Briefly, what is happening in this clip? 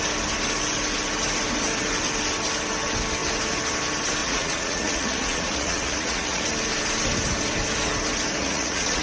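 Waste-paper baling line running: the hydraulic baler and its feed conveyor give a steady mechanical hum with a few held tones.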